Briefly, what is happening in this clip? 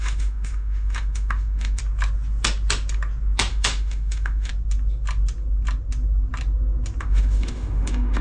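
Irregular clicks, knocks and rattles of a Bosch GST 18V-LI cordless jigsaw being handled, its 18 V battery pack slid in and out, over a steady low hum.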